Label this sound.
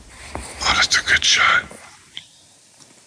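whisper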